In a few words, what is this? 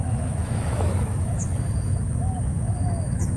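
insects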